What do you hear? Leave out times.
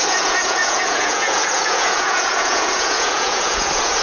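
Steady, even hiss of travel noise heard from inside a moving vehicle.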